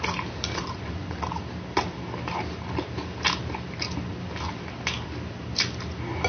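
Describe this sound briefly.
Close-up chewing and biting of a homemade hot dog topped with crunchy potato sticks: irregular crisp crunches and mouth clicks, over a low steady hum.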